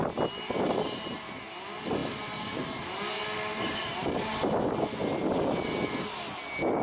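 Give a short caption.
Heavy truck diesel engine running and revving up and down in several surges as a tractor unit manoeuvres a long flatbed semi-trailer in reverse.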